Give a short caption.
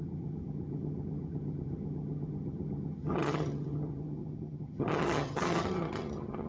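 Ford Mustang with an aftermarket exhaust idling steadily.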